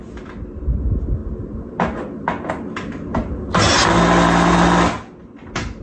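Cordless drill running for about a second and a half as it drives a screw into the corrugated steel panel of a raised garden bed; this is the loudest sound and stops abruptly. Before it come scattered clicks and knocks of the drill and metal panels being handled.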